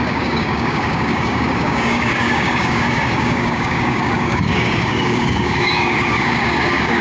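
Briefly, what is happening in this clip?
Heavy tractor-trailer's diesel engine running at low speed as the rig reverses.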